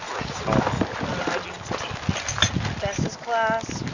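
People talking indistinctly in short snatches, with scattered light clicks and knocks in between.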